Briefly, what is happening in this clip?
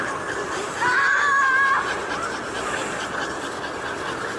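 French bulldog giving a few short high yips.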